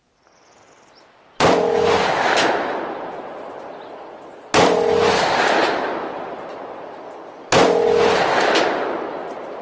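Three pistol shots from a Yugoslav Tokarev M57 firing 7.62×25 mm surplus ammunition, spaced about three seconds apart. Each sharp crack is followed by a long echo that dies away over a couple of seconds.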